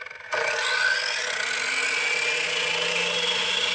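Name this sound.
power saw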